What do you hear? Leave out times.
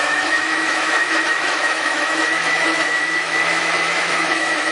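Countertop blender running at speed, puréeing chopped tomatoes, parsley and garlic.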